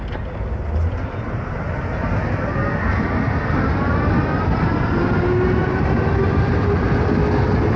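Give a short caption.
Ganz UV tram passing close by on its rails, its traction motors and gears whining in several tones that rise in pitch as it picks up speed, over the low rumble of the wheels.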